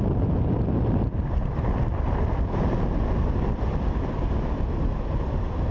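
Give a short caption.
Wind rushing over the microphone of a camera on a paraglider in flight, a loud, steady buffeting rush.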